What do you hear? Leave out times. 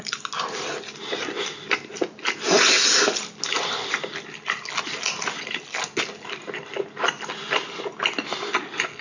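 Close-miked mouth sounds of a person eating spicy ramyeon and steamed dumplings: steady chewing, lip smacks and bites into a dumpling.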